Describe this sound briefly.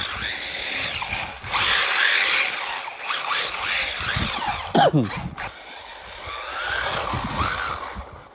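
JJRC Q141 RC truck's small electric motor whining as the truck drifts and accelerates on icy snow, its pitch rising and falling with the throttle, mixed with tyre noise.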